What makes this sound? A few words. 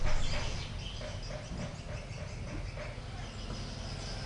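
vehicle engine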